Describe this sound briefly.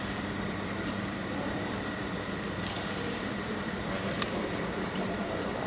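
Large indoor hall ambience: a steady low hum with indistinct background voices and a few faint clicks.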